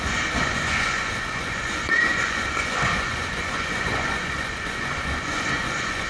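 A softball bat striking a pitched ball once about two seconds in: a sharp crack with a brief ring after it, over a steady hum.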